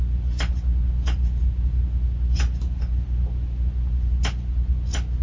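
Grooming scissors snipping a long-haired Chihuahua's paw fur: about six short, sharp snips at uneven intervals.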